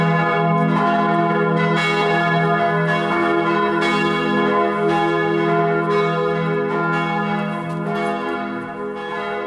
Tychona Braha, Benátky nad Jizerou I, Benátky nad Jizerou, Czechia - nedělní zvony
Sunday noon bells on the bell tower of the Kostel Narození Panny Marie, from above and under